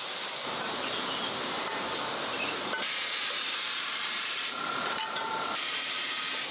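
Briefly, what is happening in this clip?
Loud, steady hiss of compressed air blasting inside a pan-treatment booth working on aluminium frying pans.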